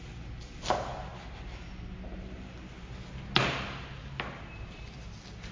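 Chef's knife chopping red onion on a plastic cutting board: four separate sharp knocks of the blade hitting the board, the loudest a little past halfway.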